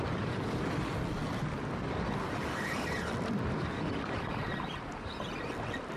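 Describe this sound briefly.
Sea waves washing against a rocky shore, a steady rush of surf, with wind buffeting the microphone.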